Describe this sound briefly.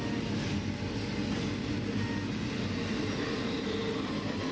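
Union Pacific intermodal freight train of container and trailer cars rolling past at speed.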